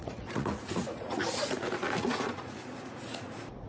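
Hard-shell zippered carrying case being handled over a cardboard box and set down on a table: rustling with a few knocks, the loudest about two seconds in.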